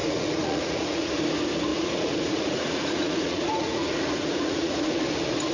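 Steady mechanical whirring and hum of a running electric motor, even and unchanging throughout.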